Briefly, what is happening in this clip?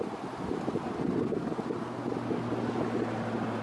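Wind buffeting the microphone in uneven gusts, a low rumbling rush that swells and dips throughout.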